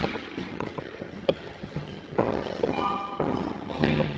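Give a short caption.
Footsteps and scuffs on stairs and a hard corridor floor, with scattered knocks and thumps as a group moves through an empty building.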